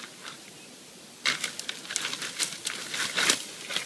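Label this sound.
rustling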